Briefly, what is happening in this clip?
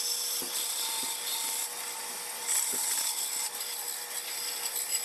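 A band saw cuts a circle out of a thin wooden crate board: the motor hums steadily while the blade saws through the wood.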